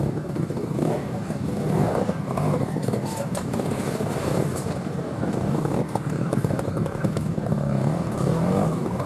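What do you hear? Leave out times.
Trials motorcycle engine running as the bike climbs over rocks, its pitch and loudness rising and falling with short throttle bursts.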